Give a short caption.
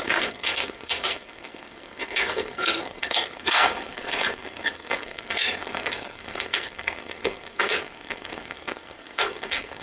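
Hand tools clicking and clinking against the rocker-arm hardware on the cylinder head of a small-block V8: irregular clusters of light metallic ticks.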